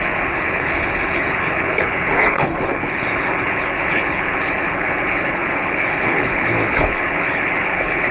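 Clicks and clunks of a 2017 Chrysler Pacifica's Stow 'n Go third-row seat being raised, as the head restraint and seat back latch into place. The loudest, sharp click comes about two and a half seconds in and another about seven seconds in, with a few fainter knocks, over steady background noise.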